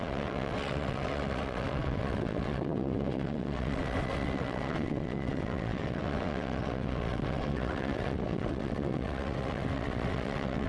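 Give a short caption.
Heavy diesel machinery running together: a Sumitomo SH210 excavator and a ten-wheel dump truck working as the truck's raised bed tips out soil. A steady engine hum carries a faint high whine that drifts slowly up and down.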